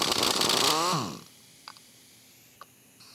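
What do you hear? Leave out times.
Impact wrench backing out the bolts that hold a forklift drum brake's backing plate. It comes in several short blips and longer runs of rapid hammering, each ending with the motor whining down.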